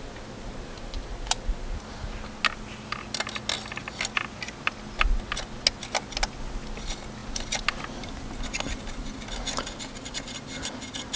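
Metal hand tools and parts clicking and clinking during spark plug work in an engine bay. The clicks are scattered at first and come thicker from about two and a half seconds in.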